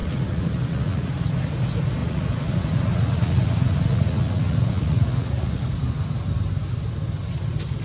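Steady outdoor background noise: a continuous low rumble under a constant thin, high-pitched whine, with no distinct events.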